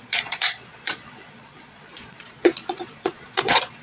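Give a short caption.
Slime and its small plastic tubs being handled: irregular sharp clicks and pops.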